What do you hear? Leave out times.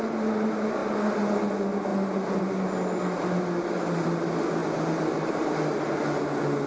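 Metro train of the 81-717 type arriving and braking to a stop. The traction-motor whine falls steadily in pitch under the rumble of wheels on rail.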